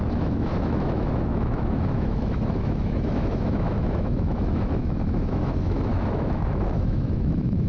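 Heavy, steady wind rush buffeting the camera microphone on a motorcycle riding at speed, with the bike's engine running underneath.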